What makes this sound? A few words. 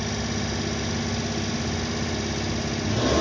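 truck engine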